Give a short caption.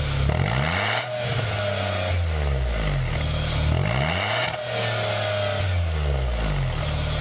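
Nissan Note with an Impul aftermarket exhaust, heard at the tailpipe.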